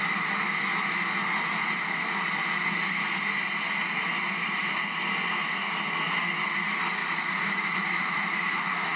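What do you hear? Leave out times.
De Havilland Twin Otter's turboprop engines running steadily on the ground: a steady high whine over a broad rush, heard through a TV speaker.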